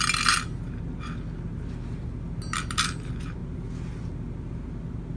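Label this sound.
pellets in bowl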